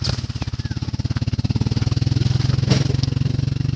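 A small engine running steadily with a fast, even throb that slowly grows louder, with two sharp snaps of brush underfoot, one near the start and one about three seconds in.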